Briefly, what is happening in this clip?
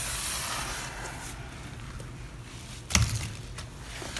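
Wet sponges full of soapy cleaning paste squeezed by rubber-gloved hands: repeated crackly, squishy squeezes of foam, with a few sharp clicks.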